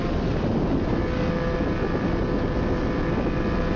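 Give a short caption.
Yamaha MT-09 three-cylinder engine through a replica Akrapovic exhaust, running at a steady highway cruise.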